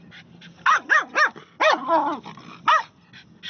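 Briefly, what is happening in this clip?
Dog barking over and over in short, sharp barks, coming in quick runs of two to four with brief pauses between.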